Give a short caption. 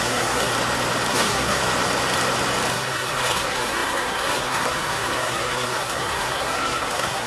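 1949 Bedford OB coach's six-cylinder petrol engine running on the move, heard from the cab.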